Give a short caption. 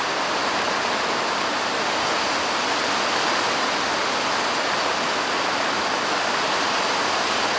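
Steady rain falling: a dense, even hiss that holds without let-up.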